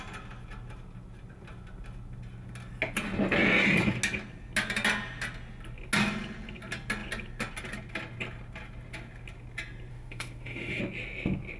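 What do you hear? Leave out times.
Sheet-metal heater cover and scroll housing of a bath fan being handled and screwed together with a hand nut driver: scattered light metallic clicks and taps.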